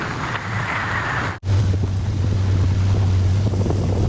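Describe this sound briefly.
Outboard motor running at speed, a steady low hum under wind buffeting the microphone and water rushing past the hull.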